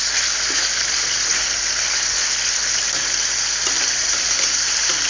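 Rolled slices of London broil wrapped around prosciutto searing in hot oil in a frying pan over medium-high heat, a steady sizzle. A single light click about three seconds in.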